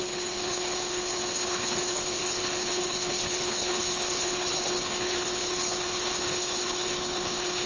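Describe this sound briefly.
MIG welding arc in short-circuit transfer on thin 1/16-inch plate, set at 17–18 volts for a spatter-free weld.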